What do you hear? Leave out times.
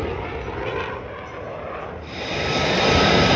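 Jet fighter engines.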